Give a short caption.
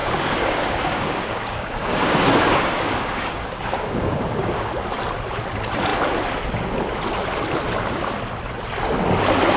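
Black Sea surf: waves breaking and washing onto the shore.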